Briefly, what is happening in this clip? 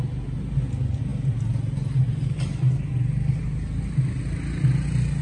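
A low, steady rumble with uneven swells and no clear source.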